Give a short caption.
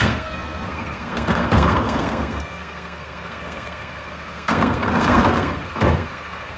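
Front-load garbage truck with a carry can.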